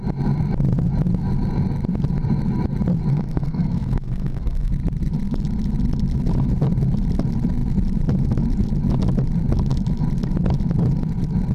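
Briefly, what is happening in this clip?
Mountain bike rolling over a rough forest singletrack, heard through a camera mounted on the bike.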